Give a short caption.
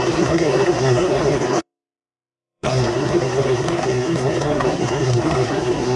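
Steady wind and road noise from a bicycle riding along a street, picked up by a bike-mounted camera's microphone.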